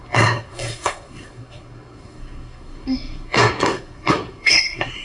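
A bowl and utensils knocking and clinking against a steel mixer-grinder jar as watermelon pieces are tipped in. Three sharp knocks in the first second, then a quicker run of five more, one of them ringing briefly.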